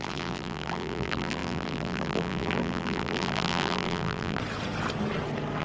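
Water sloshing against a catamaran's hull and wind on the microphone, a steady noise with a low hum underneath.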